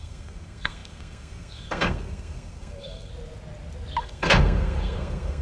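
Three heavy, echoing thuds: a softer one about one and a half seconds in, then two loud ones near the end, each leaving a low rumble that hangs on. A faint click comes about half a second in.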